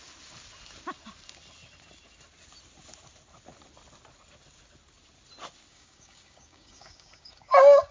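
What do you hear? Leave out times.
Hound baying while trailing on scent.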